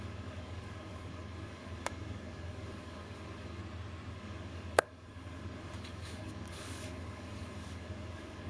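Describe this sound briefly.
Hands handling a portable speaker and its cardboard box: rustling and scraping, with scattered sharp knocks and clicks as the box is set down and turned over, over a steady low hum.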